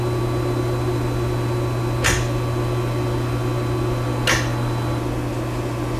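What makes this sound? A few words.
clicks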